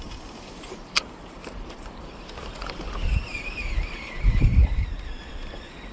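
Wind buffeting the microphone in gusts, strongest about four and a half seconds in, with a sharp click about a second in and a faint, thin wavering whine through the second half.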